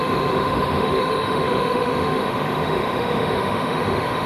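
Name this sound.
recovery machine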